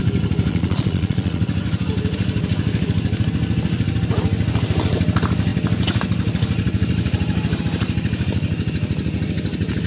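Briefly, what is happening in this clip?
Steady low drone of a small engine running, with fast even pulsing and no change in pitch, and a few light clicks over it.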